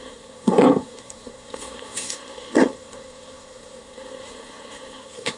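Two short, sharp knocks about two seconds apart, with a few fainter clicks, as craft tools are set down and handled on the work surface.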